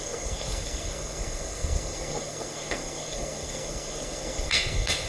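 A claw hammer driving a thin wooden stake into the ground: a quick run of sharp knocks about a second before the end, over a steady faint insect drone.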